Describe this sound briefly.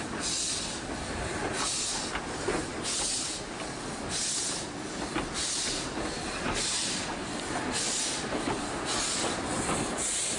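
Narrow-gauge steam tank locomotive pulling away, heard from the carriages behind it: a regular beat of exhaust chuffs that gradually quickens, over the rumble and clatter of the wooden coaches on the track, growing louder as the train gathers speed.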